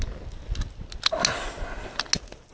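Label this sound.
lighter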